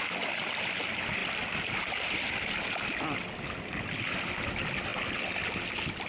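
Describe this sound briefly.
Intex Challenger K1 inflatable kayak being paddled with its plastic paddle: the blades splash and drip in the water, with small splashes coming unevenly over a steady watery hiss.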